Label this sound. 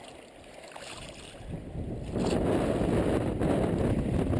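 water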